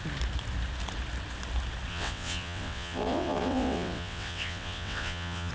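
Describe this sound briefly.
Several cats chewing and crunching whole raw fish, a steady run of wet clicks and crackles.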